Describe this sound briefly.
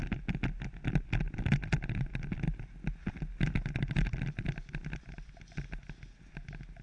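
Wind buffeting the microphone of a camera skiing downhill, mixed with the scraping and chatter of skis on packed snow, rising and falling with the skier's speed and turns.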